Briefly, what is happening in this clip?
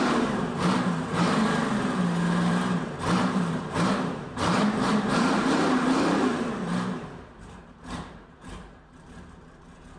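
Detroit Diesel 6-71 two-stroke inline-six diesel running loud on an engine stand, revved up and down several times.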